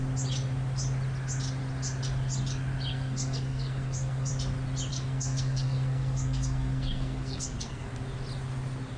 Jeunes rouges-queues, sortis du nid nourris par leur mère.